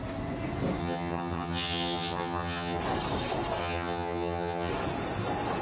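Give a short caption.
Docklands Light Railway B07 stock train running, heard from inside the passenger car: wheel-and-rail running noise with a whine that slowly climbs in pitch.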